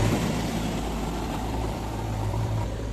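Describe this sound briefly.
Diesel engines of a JCB 3DX backhoe loader and Massey Ferguson tractors running with a steady low hum.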